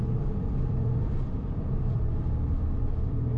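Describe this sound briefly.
City transit bus in motion, heard from inside the cabin: a steady low engine and road rumble.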